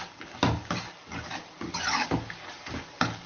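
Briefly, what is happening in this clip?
Metal ladle stirring and scraping around a kadai, mixing spice powders into prawns frying in onion-tomato masala, with a faint sizzle underneath.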